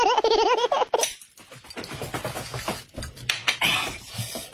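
Eating at the table: chopsticks clicking and knocking against porcelain bowls, with chewing. A brief wavering pitched sound, like a voice, comes in the first second.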